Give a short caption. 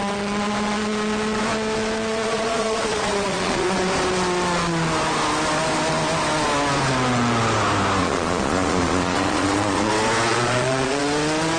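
Rotax Max 125cc single-cylinder two-stroke kart engine at racing speed, heard from the driver's helmet. Its pitch climbs and drops several times as it accelerates and slows for corners, over a steady hiss.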